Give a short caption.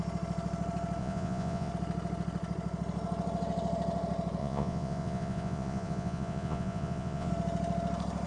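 Small engine of a Cardinal shed mover running steadily at an even speed.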